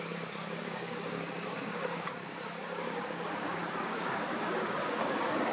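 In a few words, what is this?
vehicle engine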